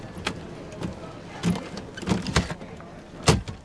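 Overhead luggage bins in an airliner cabin being opened and bags handled: a run of irregular clicks and knocks, the loudest about three and a half seconds in.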